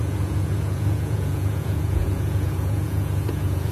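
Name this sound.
spoon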